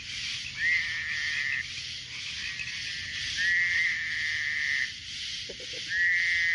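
Frogs calling in a cat-like way: drawn-out calls about a second long, each rising at the start and then held, repeating every two to three seconds over a steady high-pitched chorus.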